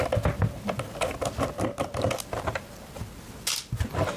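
An uneven run of small, sharp plastic clicks and taps as fingers work at the corner of a keyboard controller's plastic case and its rubber foot pad. The clicks pause briefly, then a louder click comes about three and a half seconds in.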